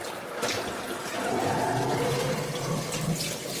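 Water running from a kitchen tap into the sink as spinach is washed.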